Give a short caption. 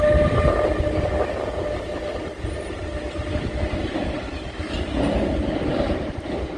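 Freight train passing on a further track.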